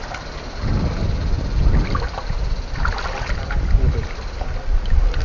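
Water sloshing and rippling as two electrofishing probe poles are moved through a shallow stream pool, under a heavy low rumble of wind and handling on the microphone.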